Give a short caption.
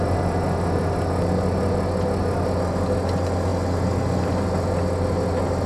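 Diesel engine of a John Deere 333G compact track loader running steadily under load while its hydraulic Reist RotoRake power rake churns through soil and stones, with gritty rattling and scraping.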